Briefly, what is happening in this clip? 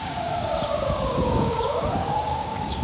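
A siren wailing: it holds a high pitch, slides down and climbs back up, several times over.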